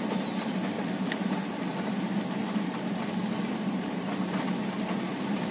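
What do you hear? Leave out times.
Steady low hum and hiss of a running car, heard inside the cabin, with a couple of faint ticks.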